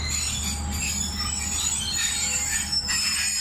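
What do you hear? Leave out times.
Passenger train coaches rolling slowly along the platform, their steel wheels squealing against the rails in several high, shifting tones over a low rumble.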